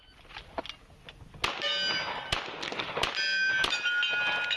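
Shot-timer start beep, then about four .45 ACP pistol shots over some two seconds, several followed by the long metallic ringing of struck steel plate targets.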